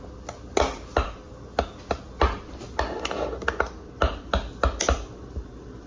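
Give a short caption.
A spoon stirring a thick sauce in a glass jar, clinking sharply against the glass in irregular runs of quick taps with short pauses between them.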